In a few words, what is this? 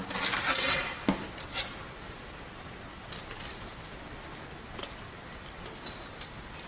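plastic handling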